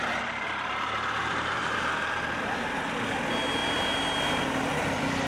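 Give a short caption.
Trucks driving past one after another, their diesel engines running.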